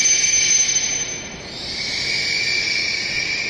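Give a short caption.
Two long swells of air hissing from an E7 series Shinkansen train standing at the platform, each with a thin high whistle in it.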